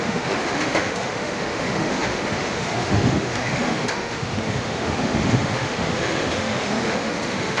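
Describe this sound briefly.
Heavy rain pouring steadily onto a street, a dense even hiss with many sharp ticks of drops striking close by.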